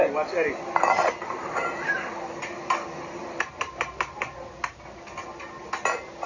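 Metal cooking utensils clinking and tapping on a hibachi teppanyaki griddle as the chef works with a spatula and a metal dome cover, with a quick run of about six sharp clinks in the middle.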